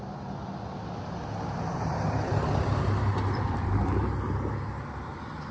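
Amtrak diesel locomotive passing with a low engine drone that builds to its loudest in the middle and then fades away.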